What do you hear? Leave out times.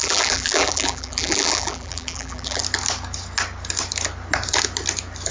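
Trading card pack wrapper crinkling and tearing as the pack is opened by hand.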